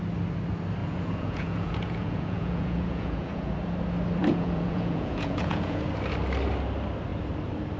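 Small plastic toy kitchen pieces clicking and knocking as they are handled, a few light clicks with the sharpest about halfway through and a quick cluster soon after, over a steady low hum.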